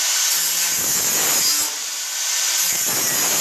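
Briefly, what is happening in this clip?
Angle grinder with a cut-off disc cutting through steel.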